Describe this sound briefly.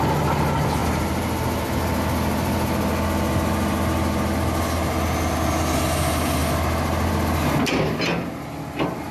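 Hitachi EX400H hydraulic excavator's diesel engine running steadily at idle.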